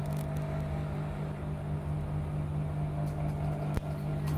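Industrial sewing machine's motor humming steadily while the machine stands ready, with no stitching.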